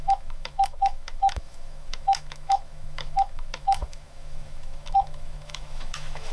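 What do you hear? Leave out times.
Phone keypad beeping as a number is dialled: about a dozen short beeps of the same pitch, one per key press, at uneven spacing.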